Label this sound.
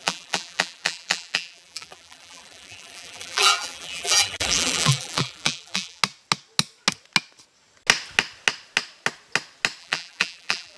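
hammering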